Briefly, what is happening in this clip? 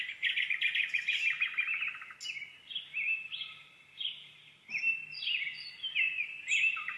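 Songbirds singing and chirping: several birds' rapid trills and short high notes overlapping, thinning briefly now and then.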